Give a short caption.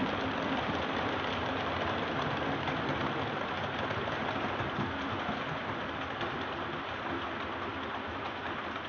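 A train running past on the track.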